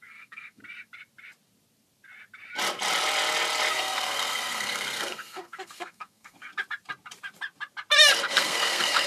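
Domestic hens on a night roost: a few soft, quickly repeated clucks, then two loud outbursts of squawking and wing-flapping as the birds squabble for places on the perch while settling to roost.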